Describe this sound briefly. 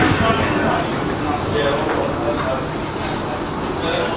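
Balls clinking in a draw bowl as a hand rummages through them, under a low murmur of voices in the hall.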